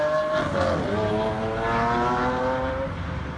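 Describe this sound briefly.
Several sports cars, one after another. First a Lamborghini Aventador Roadster's V12 is revved up and down a few times.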